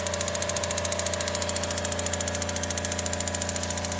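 Gas water heater running under test: a steady low hum with a held tone, and a fast, even ticking over it.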